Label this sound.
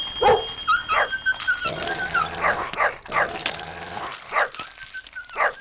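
dog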